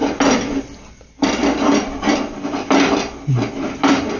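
Kitchen clatter: several sharp knocks and clanks of a flat frying pan and utensils against a gas stove.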